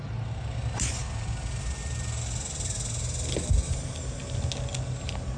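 A golf club striking a teed ball off the tee: one sharp crack about half a second in, over a steady high hiss.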